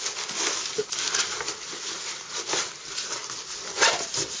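Zips of a fabric MOLLE admin pouch being pulled closed over a packed load, with irregular scratchy rustling and scraping of fabric under gloved hands and a louder scrape about four seconds in.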